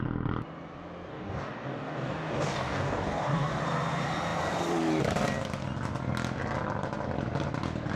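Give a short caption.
Rally car engine at full throttle, revving hard through gear changes as the car pulls away and fades. After an abrupt cut.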